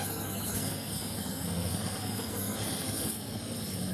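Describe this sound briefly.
Steady roar of a gas torch flame as lead is melted onto a lead-acid battery's cell connectors, with a low engine drone underneath.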